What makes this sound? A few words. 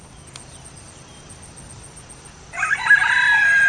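rooster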